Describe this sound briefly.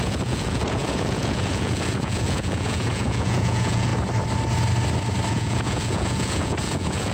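Inboard ski boat's engine running steadily at towing speed, a low drone, heard from aboard the boat with wind buffeting the microphone.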